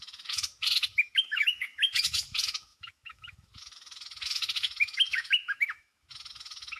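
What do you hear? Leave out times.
Bulbuls singing back and forth.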